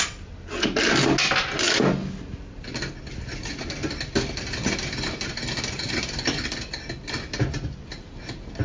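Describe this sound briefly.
Carnival candy-digger machine's crane mechanism running with a steady mechanical whir of gears as the Tonka dragline swings its bucket.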